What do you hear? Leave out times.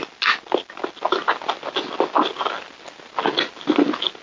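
Close-miked eating: wet chewing and lip-smacking of soft pan kebab in tomato sauce and saffron rice, in many short irregular smacks and clicks, with the fingers squishing through the saucy food.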